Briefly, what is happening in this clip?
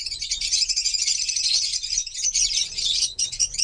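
A flock of Fischer's lovebirds chattering in an aviary: dense, continuous high-pitched chirping.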